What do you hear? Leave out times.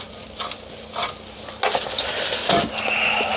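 Scattered light metallic clicks and clinks as metal parts and tools are handled.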